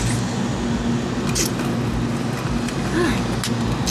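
Steady hum of an idling car, heard from inside the cabin, with a few short slurps through a drinking straw: one at the start, one about one and a half seconds in, and a couple near the end.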